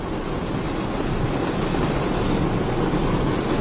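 Floodwater churning and splashing as a car drives through a flooded street, heard as a steady, low rushing noise with wind buffeting the microphone.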